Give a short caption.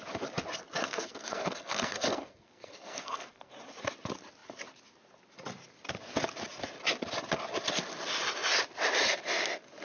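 Packing tape being peeled and ripped off a cardboard box in several loud, harsh pulls.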